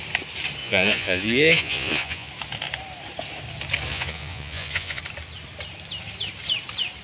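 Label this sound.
chicken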